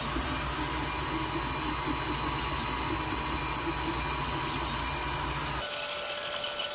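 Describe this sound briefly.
Creality Ender 3 3D printer running a print: steady whine from its cooling fans with the whir and buzz of the stepper motors moving the print head.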